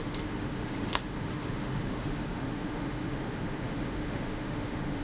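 Small cardboard jigsaw puzzle pieces being pulled apart and handled on a table: a few light clicks, then one sharp tap about half a second in, over a steady low hum of room noise.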